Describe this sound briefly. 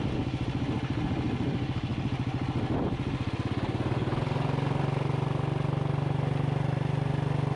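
Motorcycle engine running continuously during a ride.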